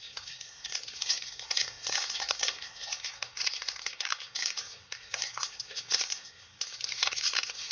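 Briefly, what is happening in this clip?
Reese's Peanut Butter Cup wrapper crinkling and rustling as it is unwrapped by hand, a dense crackle in long stretches with a few short pauses.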